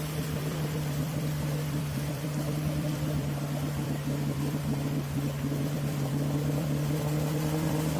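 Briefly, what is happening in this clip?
Off-road 4x4's engine held at high, steady revs while it pushes through a deep mud rut.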